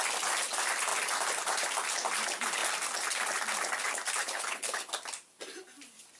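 Audience applauding, many people clapping together; the clapping dies away about five seconds in, leaving a few scattered claps.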